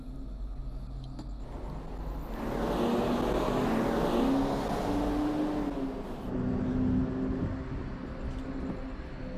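A bus or similar large vehicle driving past, its engine and tyre noise swelling about two seconds in and slowly easing off.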